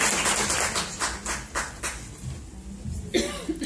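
Audience applause dying away, thinning to a few scattered claps about two seconds in. A short voice sound, like a cough or throat clearing, follows near the end.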